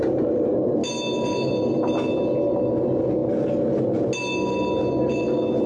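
A steady low drone, with two clear metallic bell-like strikes about three seconds apart, each ringing for about a second with high, unevenly spaced overtones.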